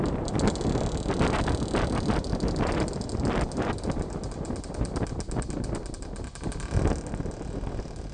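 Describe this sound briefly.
Running vehicle noise from a car following an IZh-56 motorcycle, whose single-cylinder two-stroke engine runs ahead as the bike pulls away. Wind buffets the microphone in uneven gusts.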